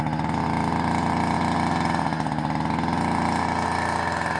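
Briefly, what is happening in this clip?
Blue Max 42.7cc two-stroke string trimmer engine being pull-started.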